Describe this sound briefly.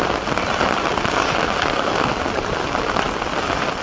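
Steady rain falling, an even hiss with fine pattering.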